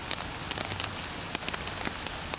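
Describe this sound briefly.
Steady rain falling on open umbrellas: a constant hiss with many small, sharp drop taps.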